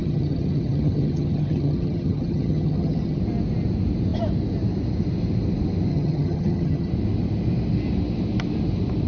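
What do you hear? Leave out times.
Steady jet engine and airflow rumble heard inside the cabin of an Airbus A320-family airliner descending on approach, with a faint steady high-pitched whine on top.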